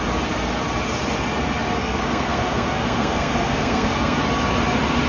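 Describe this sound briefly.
A tower ladder fire truck's diesel engine running steadily, a low hum with a few faint steady tones above it.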